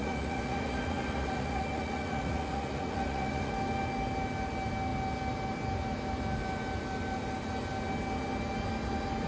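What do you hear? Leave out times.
John Deere combine harvester with a MacDon draper header running while it cuts wheat.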